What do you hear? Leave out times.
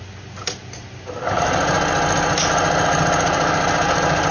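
PQ1500 straight-stitch sewing machine running in three short stretches, stopping and starting, with sharp clicks and knocks in the pauses between runs.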